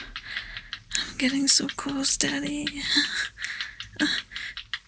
Speech > Solo speech
Please Let Me Cum!
Please let me cum Daddy!
Naughty, Sub